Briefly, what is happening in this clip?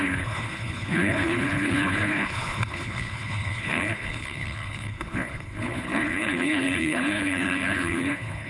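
Motocross dirt bike engine revving up and dropping back over and over as the rider accelerates, shifts and rolls off around the track. It is heard from a helmet-mounted camera.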